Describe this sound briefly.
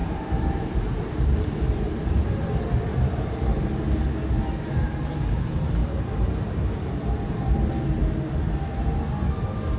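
Walking ambience picked up by an action camera's microphone: a steady background murmur.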